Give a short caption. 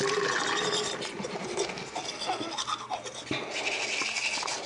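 Bathroom tap water running steadily into a sink while a toothbrush is wetted under the stream.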